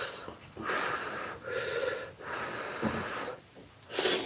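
A person slurping ramyun noodles: a series of soft, breathy slurps, the sharpest one near the end.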